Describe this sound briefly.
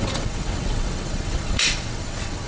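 A few light plastic clicks and taps as a personal blender's jar, packed with watermelon pieces, is handled and set onto its motor base.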